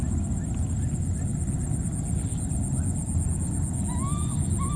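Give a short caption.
Baby monkeys calling.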